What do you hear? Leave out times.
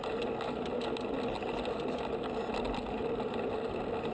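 Steady rolling and wind noise from mountain bikes on a paved road, picked up by a rider's action camera moving with the pack, with a constant low hum.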